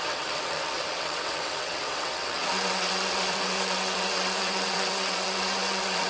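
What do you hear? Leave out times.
KitchenAid countertop blender blending a smoothie.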